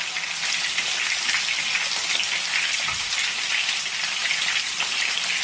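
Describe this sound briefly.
Whiting frying in a pan of hot oil: a steady sizzle with fine crackles.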